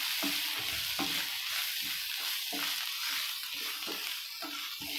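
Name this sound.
frying food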